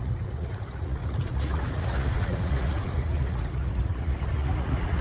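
Steady low rumble of a harbour tug's diesel engines heard across open water, with water washing and lapping over it.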